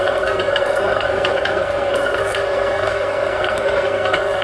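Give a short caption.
VEVOR electric wire stripper's motor running steadily, a constant hum with scattered light clicks.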